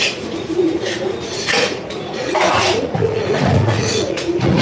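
Kitchen dishes and utensils clinking and knocking together as they are handled, a series of separate sharp clinks, the loudest near the end.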